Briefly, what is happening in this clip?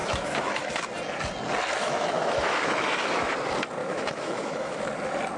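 Skateboard grinding along a metal rail and its wheels rolling on concrete, with a few sharp clacks.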